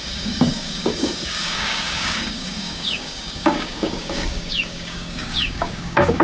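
Wooden rolling pins knocking and tapping against round wooden boards as thin flatbread dough is rolled out, the sharpest pair of knocks near the end, over a steady hiss.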